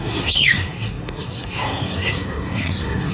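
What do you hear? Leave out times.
House crows calling while they feed.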